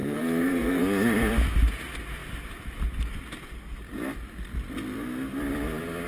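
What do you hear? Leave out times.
KTM 200 XC-W two-stroke dirt bike engine revving hard under acceleration. Its pitch climbs in several long pulls and falls away sharply as the throttle is closed. Low thumps come through as the bike goes over bumps in the track.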